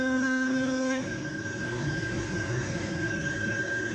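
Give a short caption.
CNC router spindle cutting through 3/4-inch MDF with a 3/8-inch compression bit in a single pass at 600 inches per minute: a steady high whine over the noise of the cut, with a few lower tones coming and going.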